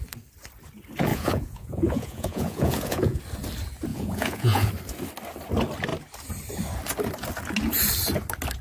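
Water and wind noise around a small wooden fishing boat, with scattered knocks and rubbing as a hand line carrying several snappers is hauled up over the gunwale.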